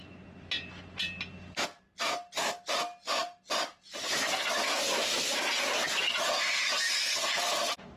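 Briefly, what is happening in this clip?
Metal hand tools and parts clinking and clicking on a Honda K24 engine block.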